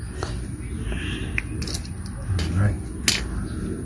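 A few small clicks and snips from handheld wire strippers working on a wire, with one sharper click a little after three seconds in.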